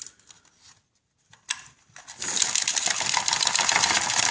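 A few faint clicks, then about halfway through a dense, fast rattling and scraping of hands working wires and connectors loose from an RC car's plastic chassis.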